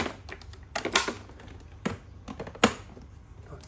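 Plastic-and-metal clicks and knocks from a Toshiba RC-10VPF rice cooker's lid: the detachable inner lid is fitted back and the lid is shut. There are four sharp clicks, about a second apart, and the one just before three seconds in is the loudest.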